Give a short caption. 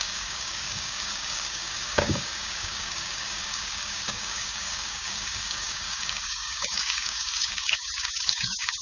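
Sliced onions frying in hot oil in a wok, sizzling steadily, with a few short knocks from the spatula stirring them.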